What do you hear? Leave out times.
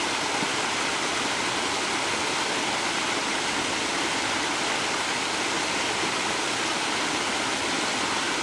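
Small waterfall cascading down a rocky, mossy channel: a steady, unbroken rush of falling and splashing water.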